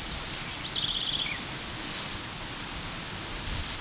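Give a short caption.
Insects trilling steadily at a high pitch.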